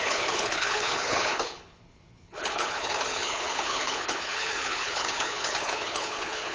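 Tamiya twin-motor gearbox in a homemade model tank, its small electric motors and plastic gears whirring with a wavering whine. It stops a little after 1.5 seconds in and starts up again about a second later.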